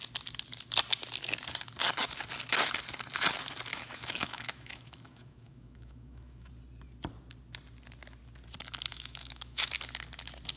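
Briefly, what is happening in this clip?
Wrapper of a 2019 Donruss baseball card pack being torn open and crinkled in the hands, in three spells of crackly rustling with two short quiet gaps between them.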